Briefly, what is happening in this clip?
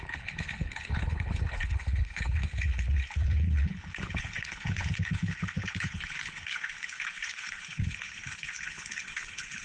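Underwater sound through a diver's camera housing as the freediver swims down.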